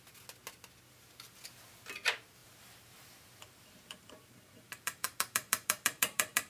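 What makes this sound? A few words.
spatula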